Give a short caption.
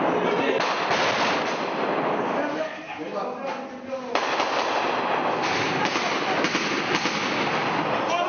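Bursts of automatic rifle fire, densely packed shots.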